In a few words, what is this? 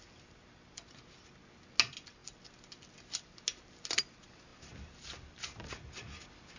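utility knife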